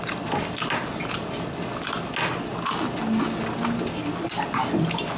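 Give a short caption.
Close-miked chewing of garlic cheese bread: quiet, irregular mouth clicks and smacks with no steady rhythm.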